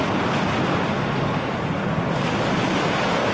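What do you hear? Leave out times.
Boeing 757 jet airliner's engines giving a steady roar as it passes low on final approach, mixed with wind on the microphone.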